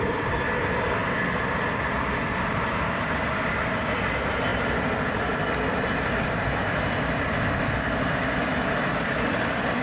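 Two coupled TGV high-speed trainsets passing at speed, a steady rushing noise of wheels on rail and air that grows slightly louder.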